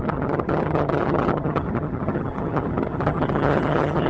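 Steady wind rush over the microphone of a camera riding on a moving motorcycle, with the bike's running blended into it.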